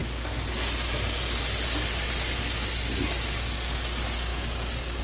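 Lemon and vegetable slices sizzling steadily on a hot griddle, the hiss swelling slightly about half a second in.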